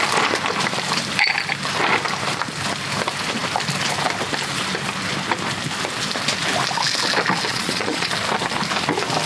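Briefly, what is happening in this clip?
Raw chicken thighs sizzling in a frying pan over a wood campfire.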